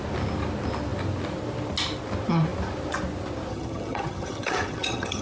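Metal chopsticks and tableware clicking against a ceramic bowl: a handful of short, sharp, irregular clicks over several seconds, the loudest about three-quarters of the way through.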